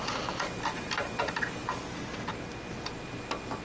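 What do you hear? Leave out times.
Screwdriver turning screws back into a Square D motor starter's coil and magnet assembly.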